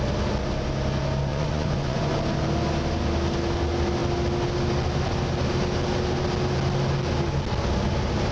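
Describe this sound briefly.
Volvo B7TL double-decker bus driving along, heard inside the bus. Its straight-six diesel runs with the loud, hoover-like whine of its cooling fan. The whine drifts slowly up and down in pitch over a steady engine drone.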